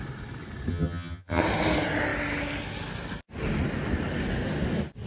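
Motor vehicle engine noise on a road, a steady rumbling drone that cuts out abruptly three times and resumes.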